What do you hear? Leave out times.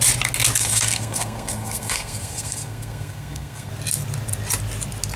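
Scissors snipping through laminating film and card stock as a laminated playing card is trimmed to its edge.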